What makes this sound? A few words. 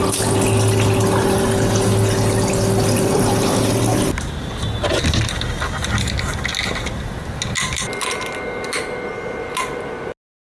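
pill bottle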